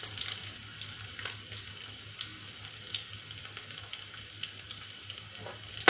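Chopped ingredients frying in a small pan on a gas stove: a steady sizzle with scattered small crackles and pops, and a spoon stirring briefly at the start.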